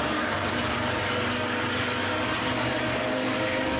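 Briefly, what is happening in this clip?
MBTA commuter train's diesel locomotive running steadily as it moves away along the track, its engine drone mixed with wheels rolling on the rails.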